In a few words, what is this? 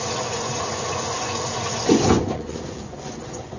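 water tap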